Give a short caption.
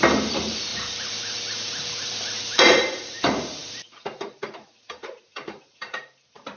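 Steel axle parts being handled and fitted on a Dana 60 steering knuckle: a few clunks of metal on metal.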